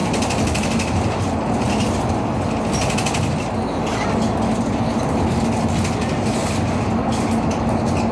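Cabin noise inside a moving city bus: a steady engine and road rumble with a constant low hum and light rattles.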